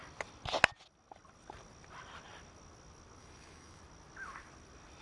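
A sharp click about half a second in as a spinnerbait is cast off a baitcasting reel, then quiet outdoor ambience with faint ticks and a short rising chirp near the end.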